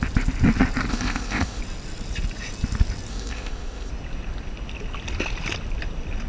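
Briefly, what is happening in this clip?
A run of knocks and thumps on a fibreglass boat.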